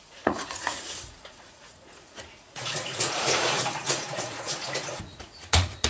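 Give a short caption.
A metal spoon stirring and scraping against the inside of a stainless steel pot, with clinks of metal on metal, as flour is worked into a crumbly shortcrust dough.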